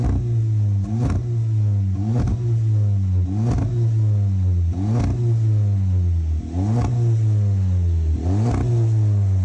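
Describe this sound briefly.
Skoda Octavia 1.8 turbo four-cylinder running through a tuned exhaust with the resonator removed, a bass muffler and a Helmholtz resonator.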